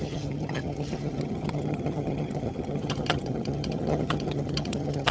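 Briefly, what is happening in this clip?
Egg-filled bread slices frying in oil in a cast iron pan.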